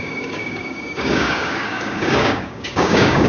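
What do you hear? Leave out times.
Tokyu 8500 series electric train running with a high, slightly wavering squeal over the running noise.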